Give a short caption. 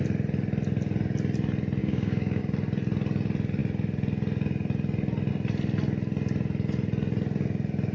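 A small engine running steadily at one constant speed, an even hum that holds the same pitch throughout.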